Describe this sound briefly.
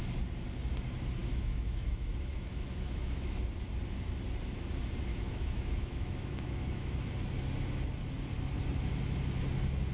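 Diesel railcar engine running steadily, a low hum heard from inside the passenger cabin.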